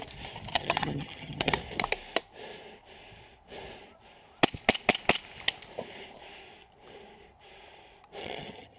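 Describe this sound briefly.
Gear rustling and shuffling.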